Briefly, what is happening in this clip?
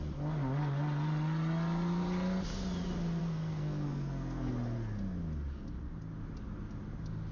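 Straight-piped exhaust of a big-turbo Toyota Supra MKIV's 2JZ straight-six, heard from inside the cabin, which the driver calls pretty loud. It holds a steady low note.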